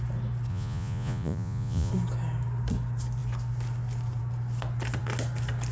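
A deck of tarot cards shuffled by hand, the card edges riffling and clicking in uneven bursts, with one sharper snap about two and a half seconds in and busier shuffling near the end. A steady low hum runs underneath.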